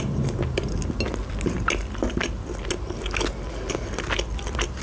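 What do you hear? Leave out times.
A person chewing a chicken shawarma wrap with wet mouth clicks and lip smacks.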